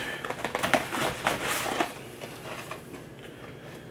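Cardboard box of PUR water filters being opened and handled: crinkling, clicking rustles, busiest in the first two seconds and then quieter.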